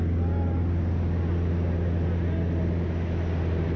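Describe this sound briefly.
Propeller engine of a small high-wing plane droning steadily, heard inside the cabin. Faint voices can be heard now and then beneath the drone.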